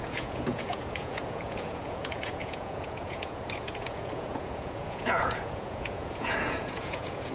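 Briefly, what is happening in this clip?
Small plastic clicks and rustling of wires as gloved hands work a wire harness connector into place in a car's engine bay.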